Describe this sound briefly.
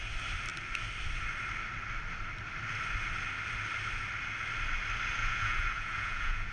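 Mountain bike descending a rough dirt trail at speed, heard from a helmet-mounted GoPro: wind buffeting the microphone as a steady rumble, with tyres and bike rattling over the ground.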